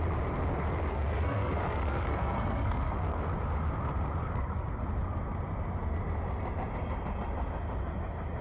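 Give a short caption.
Freight cars of a passing mixed freight train rolling by at speed.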